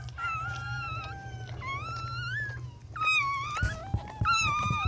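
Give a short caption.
Newborn puppies whimpering.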